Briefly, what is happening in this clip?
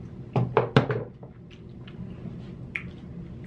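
Handling and mouth sounds at a meal of king crab legs: scattered soft clicks over a low steady hum.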